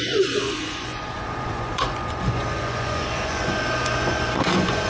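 Glowforge Pro laser cutter with a steady machine hum, a single click about two seconds in, then sharp clacks near the end as its front door is pulled open and folded down.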